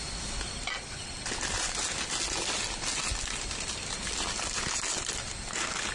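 Plastic instant-noodle packet crinkling and rustling as it is handled and torn open, in two spells, with a single sharp click about a second in.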